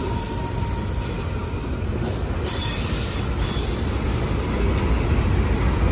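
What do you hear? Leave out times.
Freight train of covered hopper cars rolling past close by.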